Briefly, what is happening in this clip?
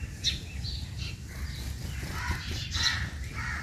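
Several birds calling: many short harsh calls and chirps.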